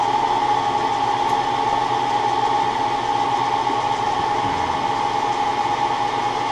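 Vertical milling machine's spindle running steadily with a drill bit turning in its chuck, a constant mechanical hum with a steady whine.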